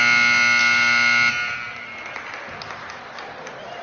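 Gym scoreboard buzzer sounding one loud, steady blast to end the first quarter of a basketball game. It cuts off abruptly under one and a half seconds in, with a short ring of echo in the hall.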